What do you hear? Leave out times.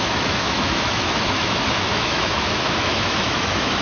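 Whitewater rushing loudly through a narrow rock chute in river rapids, a steady roar.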